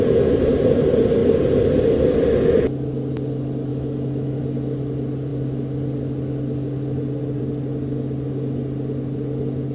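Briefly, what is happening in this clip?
Steady cockpit drone of a U-2 in high-altitude cruise, engine and airflow noise heard from inside the canopy.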